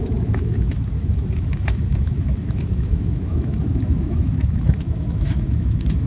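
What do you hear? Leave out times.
Open fire of cardboard and debris burning, with frequent sharp crackles and pops scattered over a steady low rumble.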